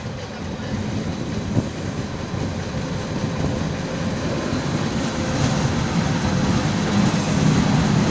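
Diesel engines of road-building machines running: a two-wheel walking tractor and a road roller. The rumble grows steadily louder as the roller drives up close.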